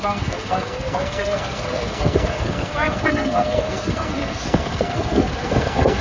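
A motor's steady whine, rising slowly in pitch, over a low rumble.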